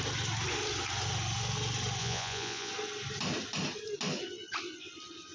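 Scooter engine running at low revs as the scooter is brought out and ridden off. About three seconds in come four sharp knocks in quick succession, after which the engine drops away.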